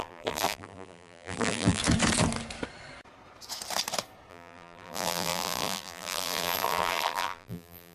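Car tyre crushing a series of objects: sharp cracks of plastic giving way near the start, then several separate bursts of crunching and crackling as other items are flattened.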